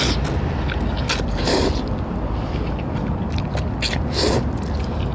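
Ramen noodles being slurped from chopsticks: three loud slurps, one just after the start, one a little before two seconds in and one about four and a half seconds in, with a few short clicks between them.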